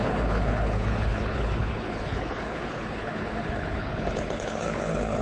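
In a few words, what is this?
wind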